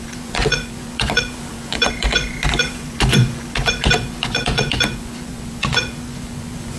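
An eMachines PC keyboard typed on with one finger, key by key: a run of irregular key clicks starting about half a second in and stopping a little after five and a half seconds in.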